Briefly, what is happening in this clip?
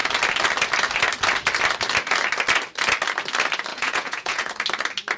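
Audience applauding.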